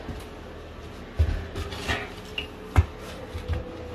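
A sheet of cement backer board being carried and set up against a wall, with a handful of dull knocks and scrapes as it is handled. The loudest knock comes about two and a half seconds in.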